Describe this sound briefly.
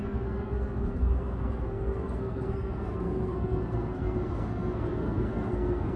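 Street traffic: motor vehicles driving past.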